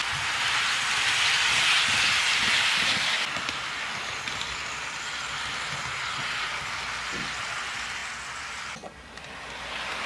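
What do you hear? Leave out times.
HO-scale model trains, a Piko ICE 3 and a Bachmann Acela Express, running on sectional track: a steady rushing hiss of motors and wheels on rail.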